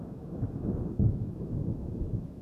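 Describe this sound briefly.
Low, deep rumble that swells and fades several times.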